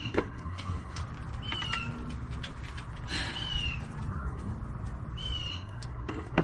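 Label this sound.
animal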